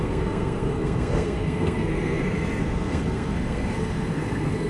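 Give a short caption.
Indian Railways passenger coaches rolling past close by: a steady rumble of wheels on the rails.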